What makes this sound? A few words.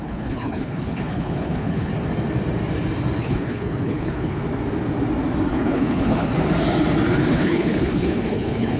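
commuter train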